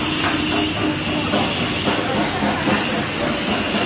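HY-1300ZST paper slitter-rewinder running, with kraft paper feeding over its rollers and winding onto rolls. It makes a steady mechanical running noise with a faint hum and a few light clicks.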